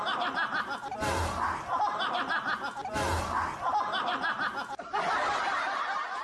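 Laughter: snickering and chuckling in short choppy bursts. A low thump sounds about half a second in and again about two seconds later.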